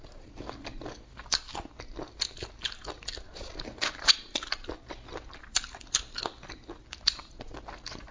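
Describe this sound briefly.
Close-up eating sounds of pickled chicken feet being bitten and chewed: a steady run of irregular, sharp crunches of skin and cartilage.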